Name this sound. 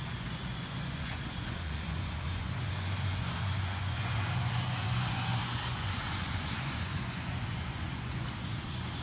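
vehicle engine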